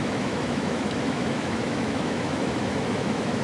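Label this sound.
stream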